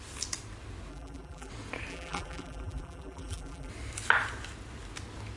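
Trading cards being handled: soft rustles and light clicks of card stock and plastic, with one brief louder scrape about four seconds in.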